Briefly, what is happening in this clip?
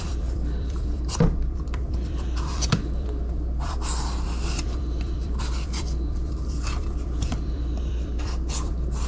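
Sharp kitchen knife cutting and scraping mango in short, irregular strokes, with a few sharp knocks.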